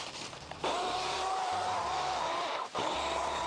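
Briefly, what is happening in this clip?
Craftsman 14-inch 8-amp corded electric chainsaw's motor running in three bursts with a steady whine, cutting through a leafy plant clump, the audio sped up to double speed.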